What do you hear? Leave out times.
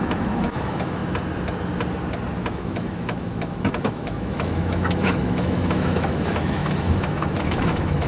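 Steady engine and road noise inside a motorhome's cab while driving.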